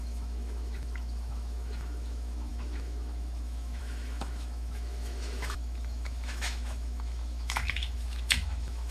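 A block of ballistic gel being pressed and pulled apart by hand, with scattered soft handling noises that grow busier in the last few seconds; the loudest comes just before the end. A steady low hum runs underneath.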